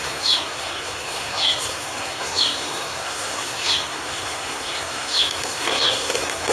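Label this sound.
bird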